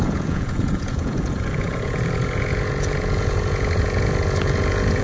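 Johnson 9.9 outboard motor running steadily, pushing a small jon boat along; its note settles into a steady hum about two seconds in.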